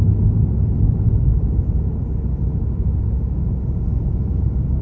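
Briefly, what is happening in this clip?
Steady low rumble of a car driving on a paved road, heard from inside the cabin.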